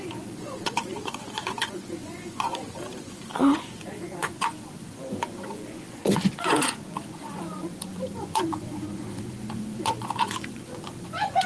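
Small plastic clicks and taps from fingers prying at the hinged back doors of a plastic toy truck, which are stiff and hard to open, with a louder knock about six seconds in.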